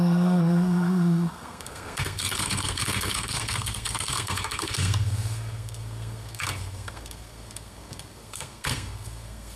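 Typing on a computer keyboard: a quick run of keystrokes for about three seconds, then a few single clicks spaced apart. Before it, a man's drawn-out hummed "uh" fades out about one and a half seconds in.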